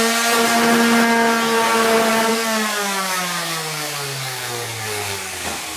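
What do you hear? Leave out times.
Corded rotary sander with a 40-grit disc.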